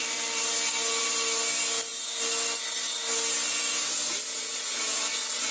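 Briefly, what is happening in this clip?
Belt grinder running with a steel hatchet head pressed against its abrasive belt: a steady grinding hiss over the machine's steady hum.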